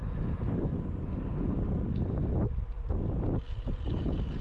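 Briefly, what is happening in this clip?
Wind buffeting the microphone of a camera on a moving bicycle: an uneven low rumble that swells and drops, with a couple of brief lulls.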